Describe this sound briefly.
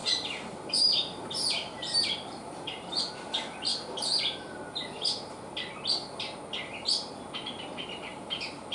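Caged long-tailed shrike (cendet) singing: a steady run of short, sharp chirps and calls.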